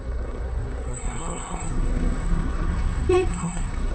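Steady low engine and road rumble of a vehicle driving, with one brief pitched tone about three seconds in.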